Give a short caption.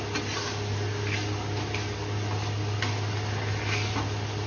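Steel ladle stirring and scraping dal in an iron kadai, with scattered clicks of metal on metal, over a steady low hum.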